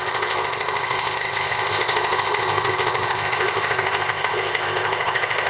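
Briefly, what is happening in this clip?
Carbatec SS-400H scroll saw running, its pinless blade reciprocating rapidly up and down and cutting a thin sheet of wood fed slowly by hand: a steady, fast mechanical chatter over the motor's hum.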